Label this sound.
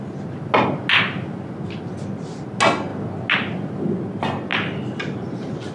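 knocks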